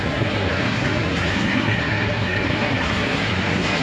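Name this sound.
freight train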